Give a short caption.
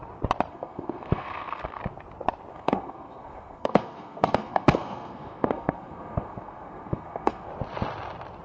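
Aerial fireworks shells bursting: an irregular run of sharp bangs, many in quick succession, with two longer hissing stretches in between.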